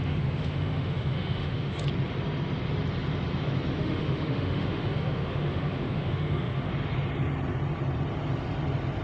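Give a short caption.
Steady low rumble of a Toyota car driving along a city street, heard from inside the cabin: engine and tyre noise.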